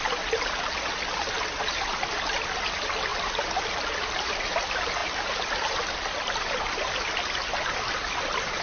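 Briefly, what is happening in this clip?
Stream water babbling steadily: an even rush of running water flecked with many small splashes and trickles.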